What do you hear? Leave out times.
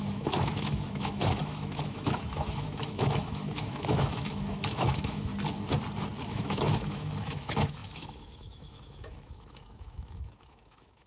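Whirlpool front-loading washing machine tumbling a soapy wash with its door open.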